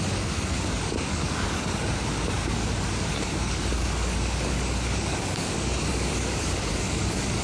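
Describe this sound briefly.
Steady, even outdoor hiss with no distinct events.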